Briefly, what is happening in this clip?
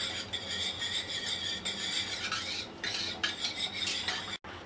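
A metal spoon stirring flour into pancake batter in a bowl.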